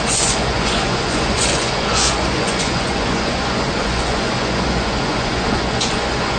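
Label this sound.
noodle slurping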